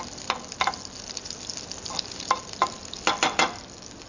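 Hamburger patties frying in olive oil in a frying pan over medium heat: a steady sizzle with scattered sharp crackles and pops.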